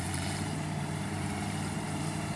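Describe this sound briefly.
CLAAS Crop Tiger 30 combine harvester running steadily while cutting and threshing rice, its engine and machinery making a loud, even drone.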